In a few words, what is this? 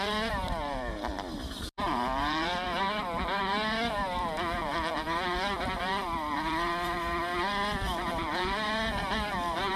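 dirt bike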